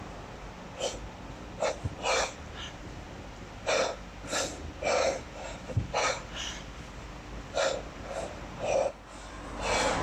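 A kettlebell lifter's hard, rhythmic breathing during continuous 32 kg snatches: short, sharp breaths in groups of two or three every couple of seconds, paced with the reps under sustained effort.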